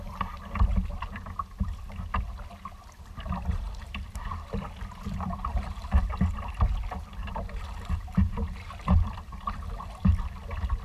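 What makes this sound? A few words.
kayak hull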